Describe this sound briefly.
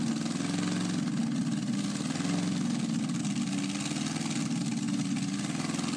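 Old drag car's engine idling, its note wavering in a steady rhythm.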